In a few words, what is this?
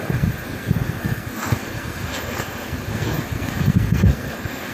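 wind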